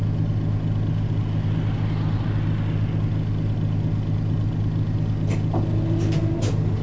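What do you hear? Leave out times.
Isuzu Erga Mio city bus's four-cylinder turbo-diesel engine idling steadily, heard from inside the cabin while the bus stands still.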